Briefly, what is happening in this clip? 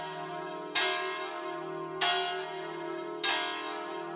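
The three largest bells of a five-bell peal tuned in E-flat, swung by electric motors with falling clappers ('a distesa'), ring continuously.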